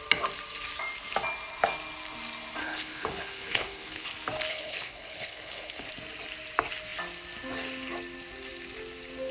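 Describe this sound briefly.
King prawns and onion sizzling in hot oil in a frying pan as they are stirred, with a few sharp knocks of the utensil against the pan.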